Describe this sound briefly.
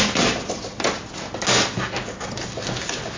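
Cardboard packaging being handled and opened: irregular taps, knocks, scrapes and rubbing as a box flap is pried up and a printed outer sleeve is slid off an inner cardboard box.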